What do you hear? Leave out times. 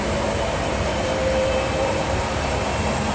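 Commercial front-loading washing machine spinning its drum: a steady rushing hum with a faint motor whine that climbs slowly in pitch and grows a little louder as the spin builds.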